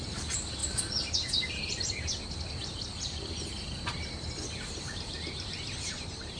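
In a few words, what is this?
insects and bird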